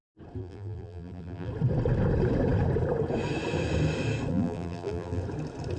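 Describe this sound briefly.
Scuba regulator breathing heard underwater.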